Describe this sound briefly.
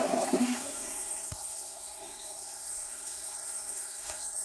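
Water rushing through bathroom plumbing.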